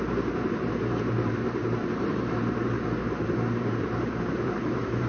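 Steady low hum with a faint hiss underneath: constant room background noise.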